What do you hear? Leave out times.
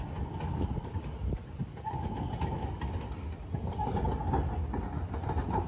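San Diego Trolley light-rail train, a Siemens S70 car leading, rolling through the station: a steady low rumble of wheels on rail.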